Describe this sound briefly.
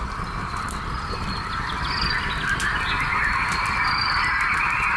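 Night chorus of insects chirping in a steady pulse over a trilling frog chorus, with a few sharp pops from a crackling wood campfire.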